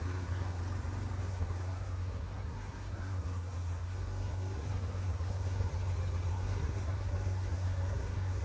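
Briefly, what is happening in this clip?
1966 Chevrolet Corvair's air-cooled flat-six engine idling steadily, running on fuel from a newly fitted electric fuel pump.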